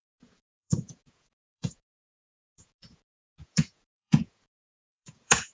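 Computer keyboard keystrokes: about ten separate key clicks at an irregular, unhurried pace, some in quick pairs, with dead silence between them.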